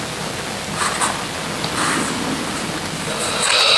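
Mostly near silence, with faint rustles and, near the end, a brief scraping slide of a tarot card being dealt onto a glossy wooden table.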